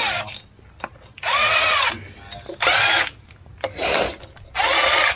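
Red cordless power driver spinning in five short bursts about a second apart, its motor whine rising and falling each time, as it runs in the bolts of a boat engine's water pump being refitted.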